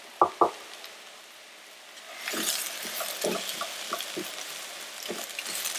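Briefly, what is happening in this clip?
Vegetables sizzling faintly in a frying pan as arborio rice is poured in.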